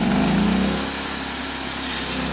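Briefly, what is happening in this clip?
Norwood portable bandsaw sawmill's engine running at idle.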